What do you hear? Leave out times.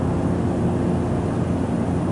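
Cessna 208B Grand Caravan cabin in cruise: the single PT6A turboprop engine and propeller make a steady drone, with a strong low hum and a faint high whine.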